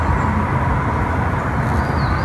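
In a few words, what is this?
forest ambience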